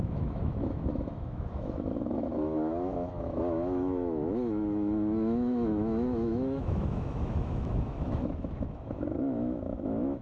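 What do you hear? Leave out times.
Beta RR 300 two-stroke single-cylinder dirt bike engine under hard riding, its revs climbing and dropping again and again as the throttle is worked, with wind rush on the helmet microphone.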